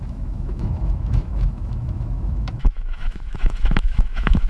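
Steady low road rumble inside a moving car's cabin. About three seconds in it cuts to a mountain bike riding a muddy, rough dirt trail, with many quick knocks and rattles from the bike over the ground.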